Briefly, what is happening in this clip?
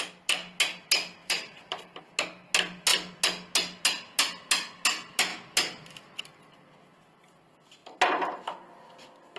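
Hammer tapping a chisel driven into a glued wooden joint on an 1886 Steinway upright, working the piece loose.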